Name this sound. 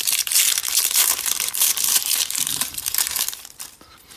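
card pack wrapper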